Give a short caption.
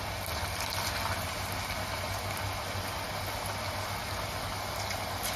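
Hot oil sizzling and bubbling steadily in a pot as potato-and-cornstarch sticks deep-fry, with scattered sharp crackles. A low steady hum runs underneath.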